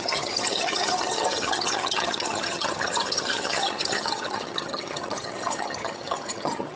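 Ginger-simmering liquid poured in a steady stream from a glass bowl into a glass measuring cup of brandy, splashing and trickling into the liquid and tapering off near the end. A single light knock comes shortly before the end.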